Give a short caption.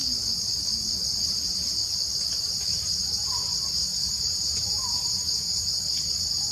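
Dense, steady high-pitched insect chorus that drones on without a break, with a few faint short calls underneath.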